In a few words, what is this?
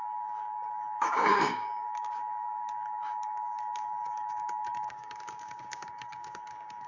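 alert tone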